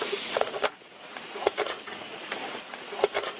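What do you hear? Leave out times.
Gale wind and rushing sea around a small sailing boat: a loud hissing rush that swells.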